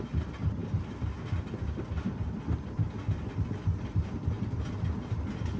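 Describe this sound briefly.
Stone jaw crusher crushing rock: repeated knocks and cracks of stone breaking between the jaws.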